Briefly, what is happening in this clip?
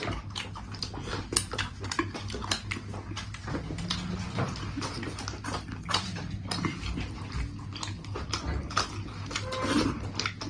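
A person eating curry with roti: chewing and biting, with irregular crunches and clicks, over a steady low hum.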